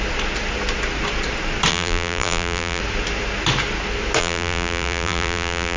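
Computer keyboard keys and mouse buttons clicking: a few separate sharp clicks, four of them louder, between about two and four and a half seconds in, over low steady background noise.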